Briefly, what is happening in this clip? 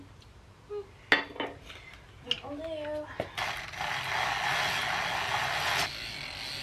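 Bicycle drivetrain being cleaned by hand: scattered clicks and knocks of the chain and chainring.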